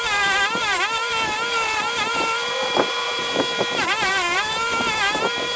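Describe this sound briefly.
Bench grinder with a wire wheel working a small steel handle: a buzzing whine whose pitch wavers up and down as the piece is worked against the wheel.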